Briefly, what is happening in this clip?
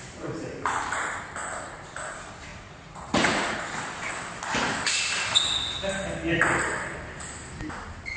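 Table tennis ball clicking back and forth off the bats and the table in rallies, with short pauses between points, echoing in a large hall.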